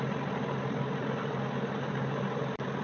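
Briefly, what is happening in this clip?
A steady low hum, like a motor running, under faint scratching of colored pencil on paper, with a few light ticks.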